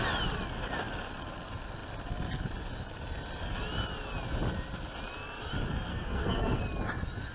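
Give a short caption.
Several radio-controlled warbird model airplanes' motors and propellers running together, their pitches rising and falling and crossing as throttles change while the models taxi on the runway.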